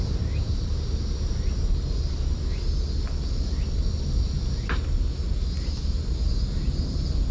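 A steady chorus of insects buzzing in a high band over a low rumble, with faint short rising chirps about once a second. One sharp click sounds about four and a half seconds in.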